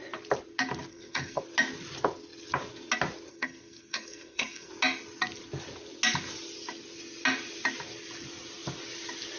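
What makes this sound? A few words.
stirring spoon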